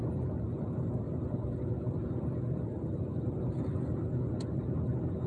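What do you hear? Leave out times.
Steady road and engine noise heard inside a vehicle's cab while cruising at road speed.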